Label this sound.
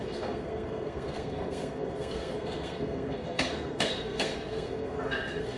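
power hammer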